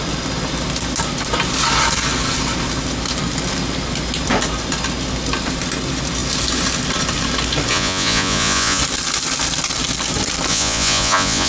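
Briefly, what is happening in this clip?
Beaten egg sizzling in a rectangular tamagoyaki pan over a gas flame, with chopsticks clicking and scraping against the pan now and then.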